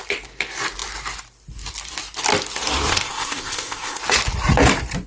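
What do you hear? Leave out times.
Plastic packaging and bubble wrap being unwrapped by hand.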